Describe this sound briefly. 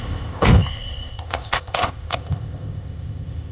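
A Subaru Impreza WRX's driver's door is opened with a few clicks while the car's warning chime beeps in long pulses.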